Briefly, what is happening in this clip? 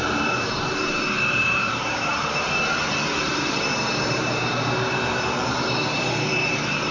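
Royal commercial upright vacuum cleaner running steadily while being pushed over carpet, its motor giving a continuous drone with a steady high whine on top. It is the dry pre-vacuum pass that pulls loose soil from a heavily soiled carpet before cleaning.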